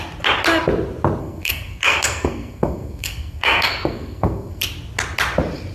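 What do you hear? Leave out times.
Body percussion.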